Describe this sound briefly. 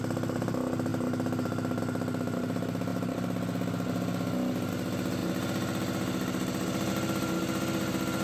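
Villiers two-stroke single-cylinder engine of an Excelsior motorcycle running steadily at idle.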